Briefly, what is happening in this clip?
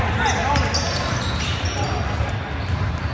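Basketball game sound in a gym: a basketball bouncing on the hardwood court, with players' and spectators' voices calling out, echoing through the hall.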